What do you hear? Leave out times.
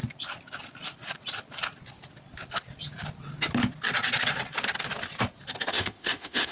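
Abrasive pad rubbed over the top face of a new rubber sandal sole in irregular bursts of scratchy strokes, roughening the rubber so the glue will grip, with a few sharp handling clicks between.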